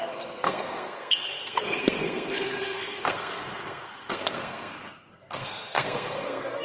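Badminton doubles rally: rackets smack the shuttlecock about once a second, with short squeaks of sneakers on the court floor between the hits, echoing in the hall.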